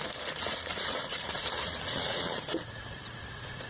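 Packaging crinkling and rustling as items are handled and taken out of an order box, with a couple of light knocks. It dies down about two and a half seconds in.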